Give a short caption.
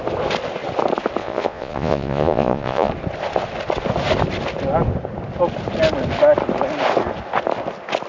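Footsteps crunching on thin snow and brushing through dry sagebrush in a quick, uneven run of short impacts, with indistinct voices now and then.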